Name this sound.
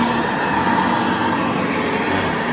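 vacuum cleaner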